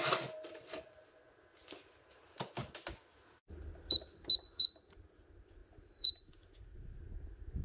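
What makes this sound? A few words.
oven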